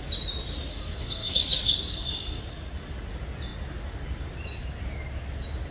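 Wild birds chirping and calling, with a burst of high chirps between about a half and two and a half seconds in and fainter calls after, over a steady low rumble.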